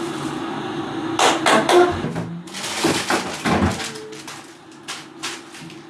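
Kitchen handling noise in a small room: three sharp knocks about a second in, then softer clatter and a few light clicks as items are taken out and handled at the counter, over a quiet room hiss.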